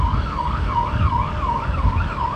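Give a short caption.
Emergency vehicle siren in a fast yelp.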